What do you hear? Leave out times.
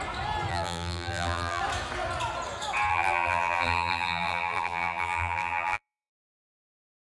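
Gym crowd noise at a basketball game: spectators calling out and cheering over the thump of a dribbled basketball.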